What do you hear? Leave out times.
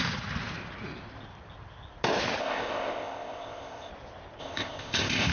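Consumer firework cake firing aerial shots that burst overhead.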